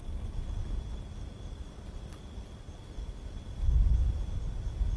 Night promenade field recording
Unpaved gravel road (plus eventual dog)
Zoomh1 + Soundman – OKM II Classic Studio Binaural